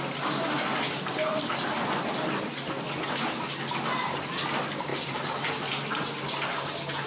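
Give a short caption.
Boerboel puppy lapping milk from a plastic bowl: a continuous run of wet lapping and slurping.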